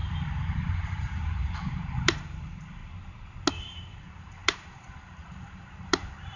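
Four sharp, separate clicks about a second apart, over a steady low background hum.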